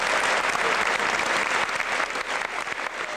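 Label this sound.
applause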